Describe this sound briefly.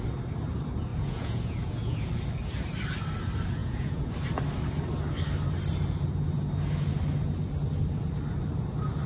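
Insects calling outdoors: a steady high-pitched trill that goes on without a break.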